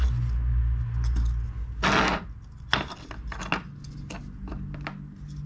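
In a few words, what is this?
power tool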